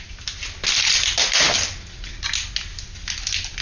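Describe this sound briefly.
A wooden dresser drawer being opened and rummaged through: scattered small clicks and knocks of things being moved.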